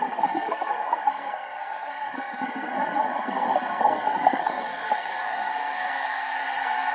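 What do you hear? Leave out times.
Underwater sound picked up by a submerged camera during a reef dive.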